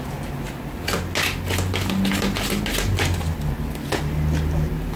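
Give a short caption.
Tarot cards being dealt onto a table: light, irregular snaps and taps as each card is flicked off the deck and set down, with some soft sliding between them.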